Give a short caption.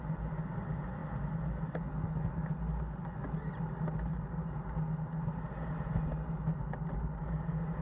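Steady wind rush and low road rumble on a bicycle-mounted camera's microphone while riding, with motor traffic going by.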